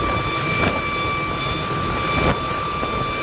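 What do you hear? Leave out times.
Small helicopter running on the ground: a steady high turbine whine over the rush of rotor wash and gusting wind on the microphone.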